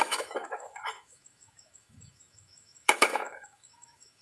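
Two short bursts of crackling and snapping about three seconds apart as food is handled and broken apart by hand.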